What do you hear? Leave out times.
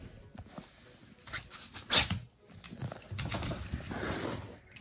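Close rustling and bumping as cats rub their heads and bodies against a person's hand and clothes right at the phone.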